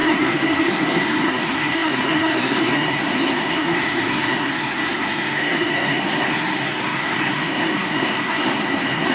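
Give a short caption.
Mobile paper-shredding truck running its shredder: a steady machine drone with a constant high whine over a rushing hiss, holding at an even level.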